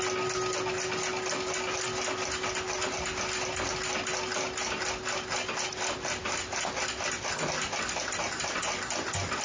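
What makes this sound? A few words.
clock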